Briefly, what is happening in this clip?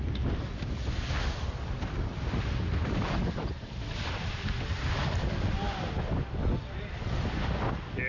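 Wind buffeting the microphone over the rumble of a 40-foot Nortech boat running fast through big waves, with surges of spray and water slapping the hull several times.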